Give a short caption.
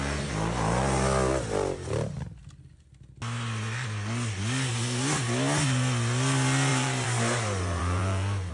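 Adventure motorcycle engines revving hard, their pitch rising and falling as the bikes climb loose sandy trails, in several passes joined by abrupt cuts.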